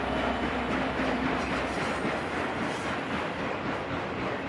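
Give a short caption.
Union Pacific freight train passing close by, starting abruptly. First its diesel locomotives run with a steady engine drone.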